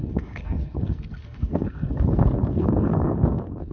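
A dog moving about close to the microphone on grass, with scuffing and handling noise that gets louder about halfway through.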